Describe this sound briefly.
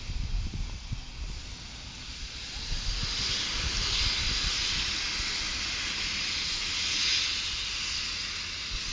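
Steam locomotive hissing as it lets off steam.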